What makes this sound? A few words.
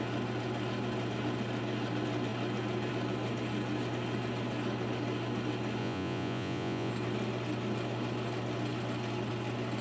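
lathe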